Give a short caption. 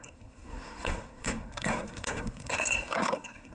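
Hammer striking a steel chisel into a block of stone, chipping it.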